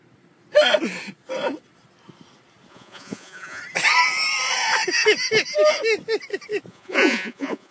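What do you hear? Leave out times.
A person laughing hard in high-pitched bursts.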